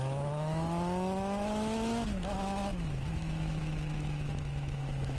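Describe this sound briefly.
Kawasaki Z1000SX inline-four engine through aftermarket Toce three-port exhausts, heard from the rider's seat while riding.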